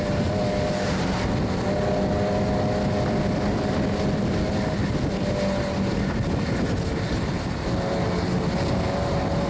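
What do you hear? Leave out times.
Mazda MX-5 Miata's four-cylinder engine running hard under race load, heard from inside the cabin over steady wind and road noise. The engine note climbs slowly and falls back briefly a couple of times.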